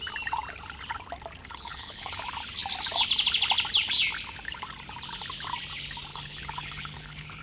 Beselich Niedertiefenbach, Ton - source of little creek
source of a little creek. unavoidable plane noise.